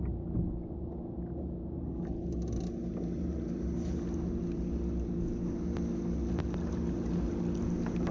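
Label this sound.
wind noise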